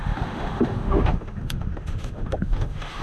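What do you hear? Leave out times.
Water sloshing against a small boat's hull, with wind on the microphone and irregular small clicks and knocks.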